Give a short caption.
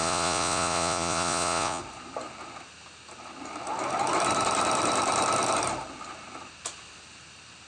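Electric sewing machine stitching a quilt seam.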